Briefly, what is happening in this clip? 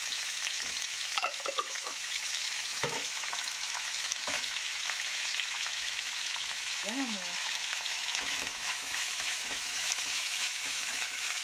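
Chicken hearts and minced garlic frying in perilla oil in a nonstick pan.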